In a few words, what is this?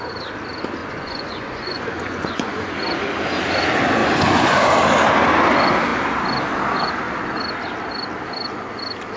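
car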